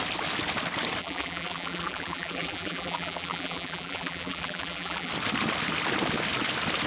Rians, France - fontaine François
Cette fontaine servait aussi à abreuver les moutons. L'eau y coule avec force
This fountain was also used to water the sheep. Water flows with force